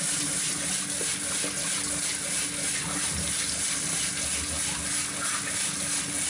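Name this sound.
water tap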